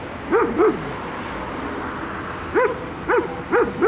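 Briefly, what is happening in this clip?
A dog barking repeatedly: about fourteen short barks that come singly and in quick runs of two to four. Under the barks runs a steady background hiss.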